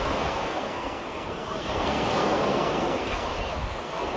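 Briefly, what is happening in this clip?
Ocean surf breaking and washing up the sand.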